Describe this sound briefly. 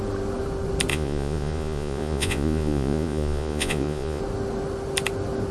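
Commercial front-loading washing machines running a wash, a low rumble under a steady hum.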